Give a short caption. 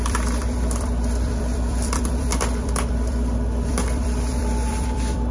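Steady low hum.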